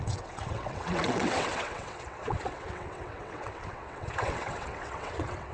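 Shallow river water lapping and splashing close by, with two louder rushes of splashing, one about half a second in and another past three and a half seconds in.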